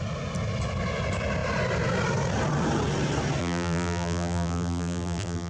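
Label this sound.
traffic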